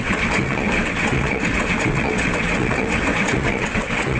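An old tugboat's 60-horsepower slow-turning diesel engine running steadily in its engine room, an even mechanical clatter over a low hum.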